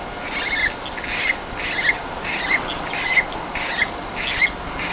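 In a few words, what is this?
bird call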